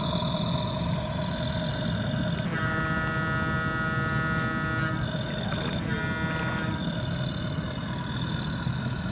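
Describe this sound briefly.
An RC model tugboat's DIY Arduino sound module playing a recorded engine running through its onboard speaker, steady throughout.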